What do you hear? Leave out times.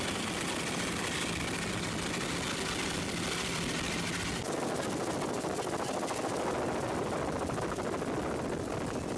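Loud, steady engine noise mixed with a rushing hiss. Its pitch and character change abruptly a few times.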